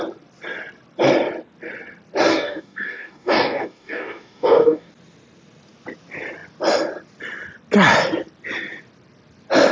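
A man breathing hard in short, forceful breaths, about one or two a second, with a brief pause a little past halfway: out of breath after a long set of heavy kettlebell swings.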